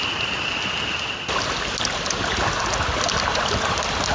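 Creek running faintly under a steady high-pitched chorus. About a second in this gives way to a louder hiss with scattered sharp crackles and pops from the campfire.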